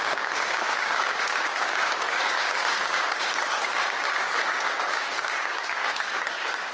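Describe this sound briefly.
Audience applauding.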